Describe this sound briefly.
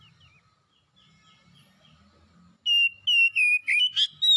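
Oriental magpie-robin (kacer) singing.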